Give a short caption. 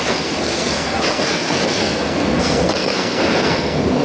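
Passenger coaches of a train rolling past and into a curved tunnel: steady wheel rumble and clatter over the rail joints, with some wheel squeal, fading away as the last coach goes in.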